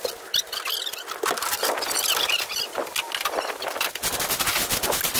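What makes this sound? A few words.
leaves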